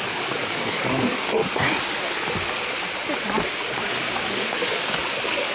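Small waterfall pouring into a rock pool, a steady rush of water, with a sharp knock about a second in.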